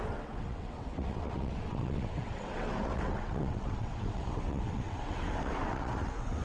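Wind rushing over the microphone of a Brompton folding bike speeding downhill: a steady, heavy low rumbling noise that swells a few times.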